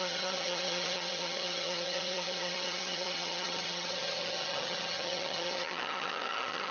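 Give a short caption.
3018 Pro Max desktop CNC router milling a relief into beech wood: the spindle motor runs with a steady hum while the bit cuts the wood.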